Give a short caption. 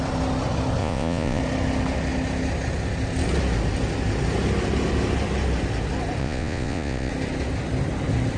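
Vintage Mercedes-Benz Unimog's engine running as the truck rolls past at low speed.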